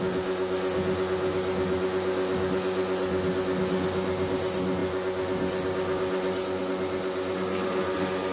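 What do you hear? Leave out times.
Electric pressure washer running under load, its motor-driven pump giving a steady multi-tone hum, with the hiss of the high-pressure water jet spraying onto a window air conditioner's condenser coil.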